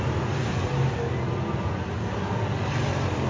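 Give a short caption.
Stock car engines running at racing speed, loud and continuous, with cars swelling past now and then.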